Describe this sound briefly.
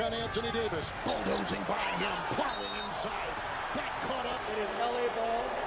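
Basketball game broadcast playing at low volume: arena crowd noise and a commentator's voice, with the ball dribbled on the hardwood in short sharp bounces.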